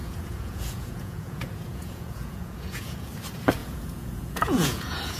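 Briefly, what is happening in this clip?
A few sharp knocks as a Toyota 18R cylinder head is lifted and tilted on a wooden block, over a steady low hum.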